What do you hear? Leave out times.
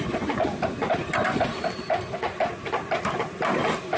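Food sizzling in a pan while it is stirred, with a utensil scraping and clacking against the pan many times in quick, irregular strokes.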